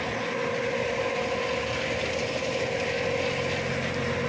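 Heavy machinery running steadily with a constant droning hum; a lower hum grows stronger about three and a half seconds in.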